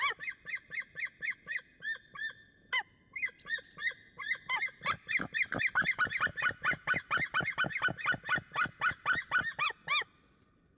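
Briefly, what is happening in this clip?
A pair of white-tailed eagles calling together in a loud duet.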